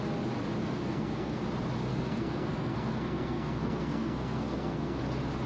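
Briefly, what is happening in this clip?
Small gas-powered bedding chopper running steadily, its engine driving a drum of knives that chops straw and blows it out the side.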